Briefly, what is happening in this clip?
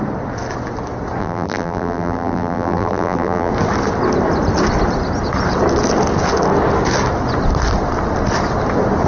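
Footsteps crunching on gravel: an uneven run of short crackles and crunches over a low rumble.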